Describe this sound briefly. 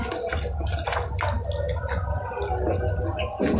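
Close-miked wet chewing of batagor (fried fish dumplings in peanut sauce): many small sticky clicks and lip smacks.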